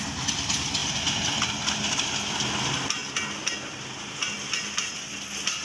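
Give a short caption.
A diesel locomotive runs as it approaches.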